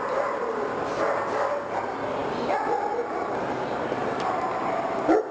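Dogs barking and yipping over the steady crowd din of a large, busy show hall, with one brief loud burst about four and a half seconds in.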